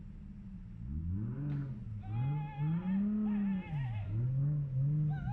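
The Toyota 1JZ inline-six swapped into a Daihatsu Rocky, idling and then revved up and down several times in long swells. A higher wavering tone rides over the revs in two stretches.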